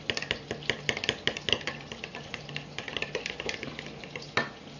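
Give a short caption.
A spoon stirring thick barbecue sauce in a small glass bowl, clinking quickly and repeatedly against the glass.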